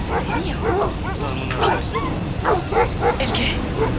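Dogs yipping and barking faintly in the background, a run of short, repeated high calls over a low steady hum.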